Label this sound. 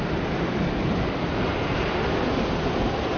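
ocean waves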